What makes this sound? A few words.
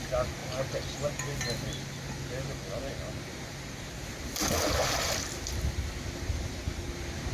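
splash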